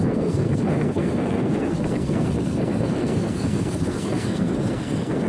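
Align T-Rex 500 electric RC helicopter flying low and close, its main rotor making a steady rushing noise, with a faint high whine coming in near the end.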